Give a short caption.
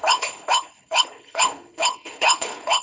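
White-breasted waterhen (ruak-ruak) lure call.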